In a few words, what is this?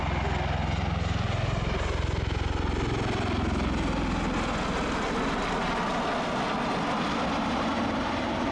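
tiltrotor aircraft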